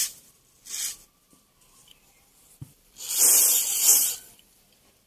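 WD-40 aerosol can spraying through its straw onto a fan motor's shaft and bushing in three short hissing bursts, the last one the longest, to loosen the bushing so the motor cover comes off. A single light click comes a little after two and a half seconds in.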